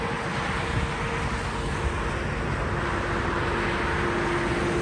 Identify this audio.
Sound effects > Vehicles
Sun Dec 21 2025 (15)
car, highway, road